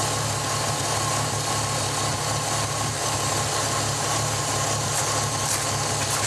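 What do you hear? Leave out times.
Mk3 VW Golf's converted 24-valve VR6 engine idling steadily, heard over the open engine bay, with an even low note that never rises or falls.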